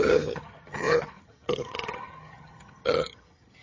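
People forcing deliberate belches, four short burps in quick succession, in a burping contest.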